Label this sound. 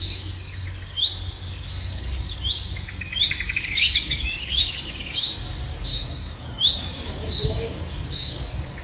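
bird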